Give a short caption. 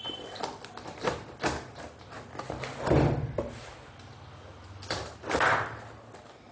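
Long cardboard shipping box wrapped in packing tape being cut open with a knife and handled: a string of separate knocks and scrapes of blade and hands on cardboard and tape.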